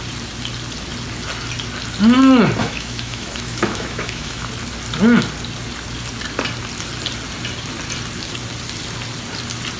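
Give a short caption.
Sliced pork and shrimp sizzling on a tabletop grill ring around a hot pot, a steady fine frying crackle.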